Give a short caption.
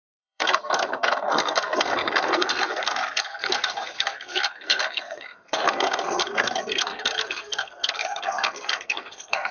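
Plastic balls rolling and clattering down the plastic chutes of a building-block marble run, a dense rolling rattle full of clicks as they knock against the curves and each other.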